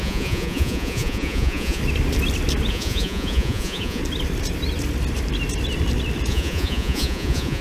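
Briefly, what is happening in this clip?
Steady low outdoor rumble.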